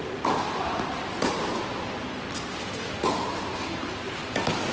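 Tennis rally: a few sharp pocks of rackets striking the ball and the ball bouncing on the hard court, the loudest about one and a half seconds in.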